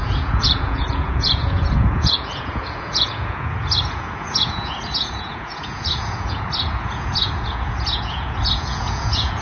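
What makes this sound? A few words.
bird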